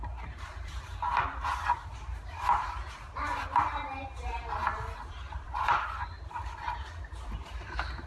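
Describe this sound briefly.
Red potatoes being cut into chunks with a knife on a plastic cutting board.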